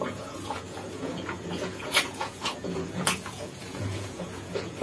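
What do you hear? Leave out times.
Close-up eating sounds: chewing and wet mouth smacks with a few sharp clicks, and flatbread being torn apart by hand on a banana leaf.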